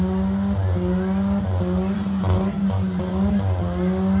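Demolition derby car engines revving hard, their pitch rising and falling unevenly as a minivan and a pickup truck push against each other under load.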